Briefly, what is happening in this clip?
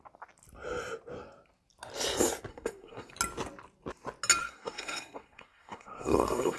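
Close-miked eating sounds: wet chewing and crunching, broken several times by long loud slurps of spicy instant-noodle soup, with occasional clinks of utensils in a glass bowl.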